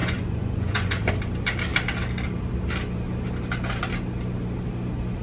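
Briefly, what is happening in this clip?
Cats eating dry kibble from a plastic tray: scattered clusters of short, sharp crunching clicks and rattles, over a faint low steady hum.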